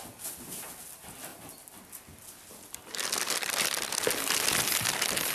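Muffled hoofbeats of a horse moving on soft arena dirt, faint and irregular. About three seconds in, a loud rustling hiss starts and covers them for about three seconds, then stops.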